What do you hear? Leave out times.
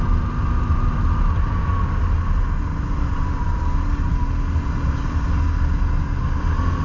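BMW R1150GS Adventure's boxer-twin engine running at road speed on the move, its note drifting up and down a little with the throttle, under a heavy rumble of wind on the microphone.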